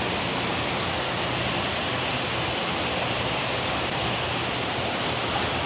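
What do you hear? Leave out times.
Steady rushing of greenhouse fans running, with a low hum beneath it.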